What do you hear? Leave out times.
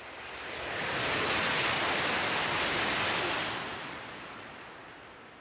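Shinkansen bullet train passing through a station at high speed without stopping.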